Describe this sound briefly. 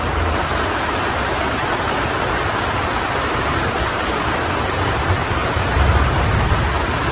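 Heavy tropical rain falling steadily through forest, a dense even hiss.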